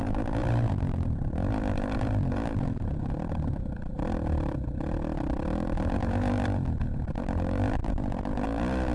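Dirt bike engine running loud and close, its pitch rising and falling again and again as the throttle is opened and closed over the trail.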